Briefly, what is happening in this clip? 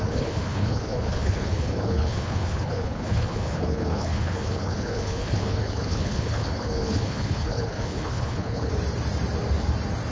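Steady low rumble of distant street traffic.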